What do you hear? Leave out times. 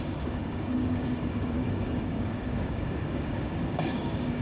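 Enterprise De Dietrich passenger coaches pulling out and rolling past.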